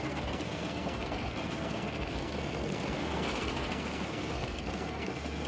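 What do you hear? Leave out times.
Car engine driving a washing machine drum through a gearbox in a 1:1 gear, running hard and spinning the drum at speed: a loud, steady mechanical din.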